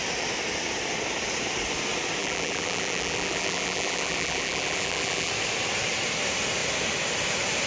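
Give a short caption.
Two Bugano/Zink firework fountains, a No5 gold with blue stars and a No6 silver, burning side by side with a steady hiss of spraying sparks that slowly grows louder.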